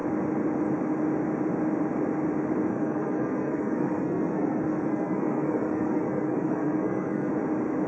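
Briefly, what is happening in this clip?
Steady jet-engine drone and hum inside an Airbus A320's cabin on the ground, with one strong constant tone under an even rush of noise.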